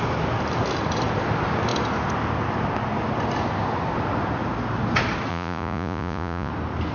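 City street traffic: a steady wash of passing cars and road noise, with one sharp click or knock about five seconds in.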